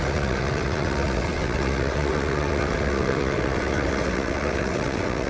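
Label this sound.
backhoe loader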